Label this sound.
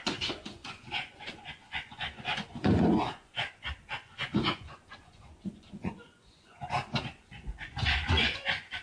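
dog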